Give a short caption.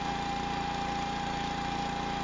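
PermaGreen ride-on spreader-sprayer running steadily while being driven across a lawn, its engine note holding even with a steady whine over it.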